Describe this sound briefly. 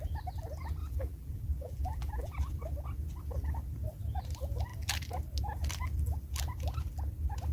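Francolins pecking at food in a plastic bottle feeder: a steady, irregular patter of beak taps and small clicks, over a low steady rumble.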